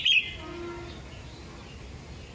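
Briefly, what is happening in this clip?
Red-whiskered bulbul singing.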